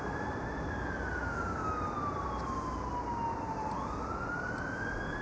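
Emergency vehicle siren in a slow wail over steady downtown traffic noise: the pitch climbs briefly, falls slowly for about three seconds, then climbs again from about three and a half seconds in.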